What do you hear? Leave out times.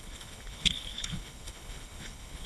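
Underwater sound through a camera on a fishing line: a steady hiss with a few scattered sharp clicks and soft knocks.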